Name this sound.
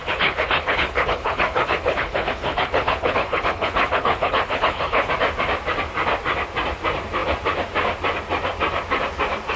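steam locomotive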